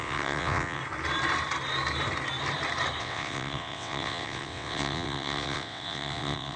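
Battery-powered toy train running on its plastic track: a steady small-motor whir with a light rattle and faint ticking.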